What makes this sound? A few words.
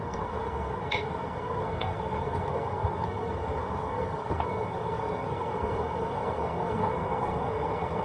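cooking pot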